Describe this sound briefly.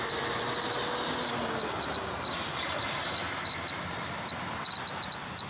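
Steady noise of traffic passing on nearby roads.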